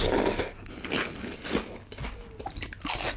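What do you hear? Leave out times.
Pani puri being eaten close to the microphone: hollow fried puris filled with spiced water crunch as each is bitten whole, with wet chewing in between.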